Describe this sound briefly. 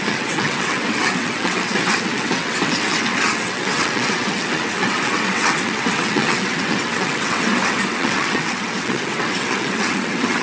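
Freight train wagons rolling past at steady speed, the wheels clattering with a constant stream of clicks as the cars go by.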